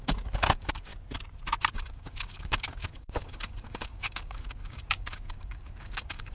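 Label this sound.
keyboard case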